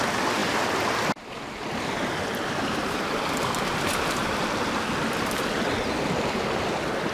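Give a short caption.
Small, shallow mountain creek running over rocks and cobbles: a steady rush of water.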